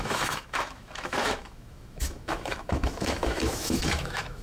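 Hot Wheels blister cards and cardboard being handled: a run of light plastic clicks and knocks with some rustle as carded cars are set down and pulled out of a cardboard case. The clicks come thicker in the second half.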